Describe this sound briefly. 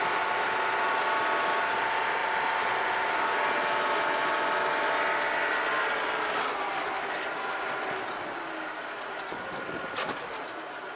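Yanmar tractor engine heard from inside the cab, running at road speed with a strong whine.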